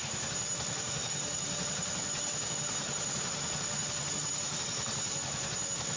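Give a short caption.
CH-47 Chinook tandem-rotor helicopter running.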